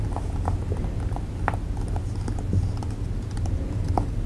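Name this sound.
fingernail tapping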